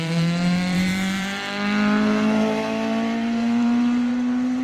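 VW Scirocco 8-valve race car accelerating hard up the hill-climb course, its engine note rising steadily with a step in pitch about a second in.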